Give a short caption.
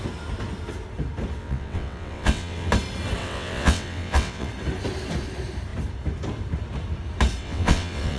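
Passenger train coaches rolling past close by, over a steady low rumble. The wheels click over the rail joints in repeated groups.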